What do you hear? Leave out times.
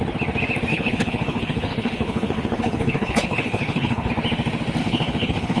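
Road traffic passing close by: vehicle engines rising and falling in pitch as they accelerate past.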